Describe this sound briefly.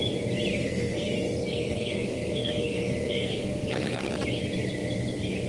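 Steady industrial buzzing and hum from the Casting Solutions foundry.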